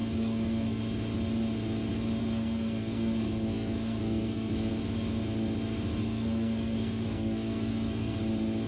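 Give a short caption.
Yamaha FZS600 Fazer's inline-four engine revved in several quick blips that rise and fall.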